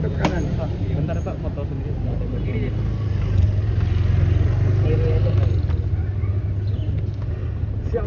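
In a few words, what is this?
vehicle engine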